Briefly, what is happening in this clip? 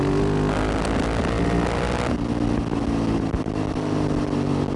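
Husqvarna 701 supermoto's single-cylinder engine heard from on the bike, pitch climbing again and again as it accelerates through the gears and dropping back at each shift, over a steady rush of wind noise.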